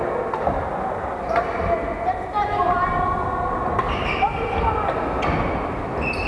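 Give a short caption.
Several badminton games in a large sports hall: frequent sharp hits of rackets on shuttlecocks and players' footfalls on the wooden court, over continuous chatter of voices.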